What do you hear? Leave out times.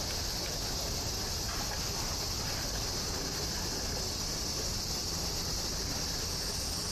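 Steady, even roar of a departing Airbus A350-900's Rolls-Royce Trent XWB jet engines as it climbs away, with a constant high-pitched hiss over it.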